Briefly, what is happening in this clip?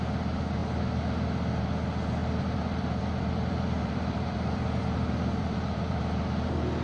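Fire engine running steadily to pump water, a low engine hum under the hiss of a fire hose spraying.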